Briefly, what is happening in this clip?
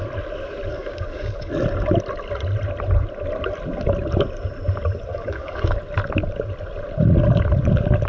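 Muffled underwater noise picked up through a waterproof camera housing: a low churning rumble of moving water that swells and fades, with many scattered clicks and knocks.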